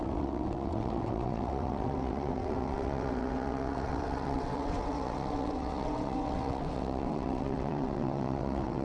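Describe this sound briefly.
SK Modified race car's carbureted small-block V8 heard from onboard at racing speed.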